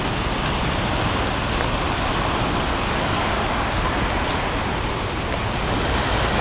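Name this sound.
surf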